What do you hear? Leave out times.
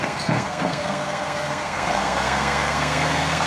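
Side-loading garbage truck's diesel engine running.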